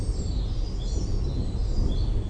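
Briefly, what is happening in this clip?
Low, continuous rumble of thunder.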